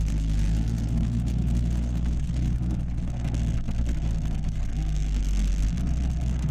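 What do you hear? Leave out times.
Yamaha PW50's 49 cc two-stroke single-cylinder engine running under way, recorded close up from the handlebars.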